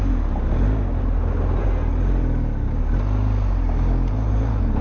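BMW R 1250 GS Adventure's boxer-twin engine and road noise while riding, a steady loud rumble.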